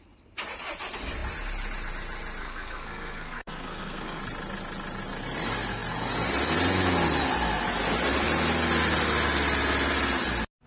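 Mahindra XUV500's mHawk diesel engine starting about half a second in and then running. It is revved twice later on, the pitch rising and falling each time, before the sound cuts off near the end.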